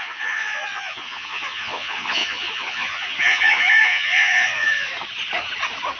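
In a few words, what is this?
chicken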